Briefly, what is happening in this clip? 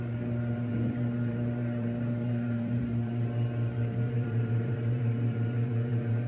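Gas leaf blower's engine running steadily at a distance.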